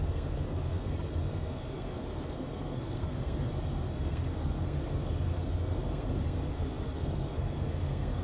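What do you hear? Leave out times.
Steady low rumble of a car's engine and tyres on the road, heard from inside the cabin while driving.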